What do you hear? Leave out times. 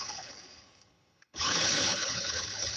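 Small electric motor of a toy LEGO car whirring in four separate runs.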